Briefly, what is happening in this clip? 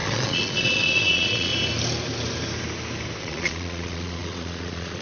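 Powertrac tractor's diesel engine running hard as it strains to pull a heavily loaded sugarcane trolley, its rear tyres spinning in the dirt.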